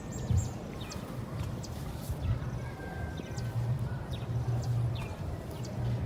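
Outdoor ambience: many short, high chirps scattered throughout over a low hum that comes and goes.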